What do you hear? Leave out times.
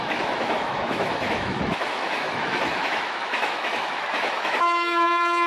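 Passenger train running on rails with a steady rumble and clatter of wheels.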